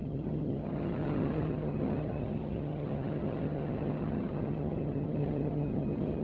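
Wind rushing over an action camera's microphone in paraglider flight: a steady, loud low rumble of airflow buffeting.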